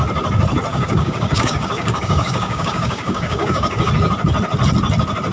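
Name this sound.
wind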